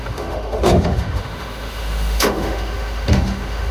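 Three sharp metallic clunks, the loudest about half a second in, as the white metal tool compartment lid on the wrecker body is handled and shut, over a steady low rumble.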